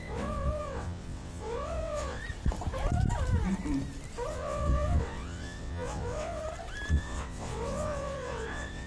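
Newborn puppy crying in a string of short, high, rising-and-falling squeals, about one a second, with a few soft thumps from the mother dog moving and licking it.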